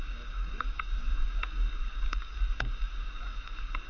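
Stream water rushing over rocks, heard muffled through a waterproof camera housing, with irregular sharp clicks and knocks; the loudest knock comes nearly three seconds in.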